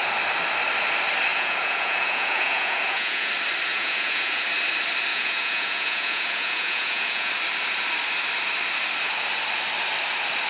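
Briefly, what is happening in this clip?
F-35B's F135 turbofan jet engine running with a steady high-pitched whine over a rushing noise.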